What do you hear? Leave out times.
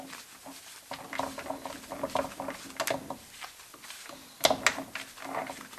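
Sharp metal clicks and clatter from parts being fitted into an aluminium gearbox casing.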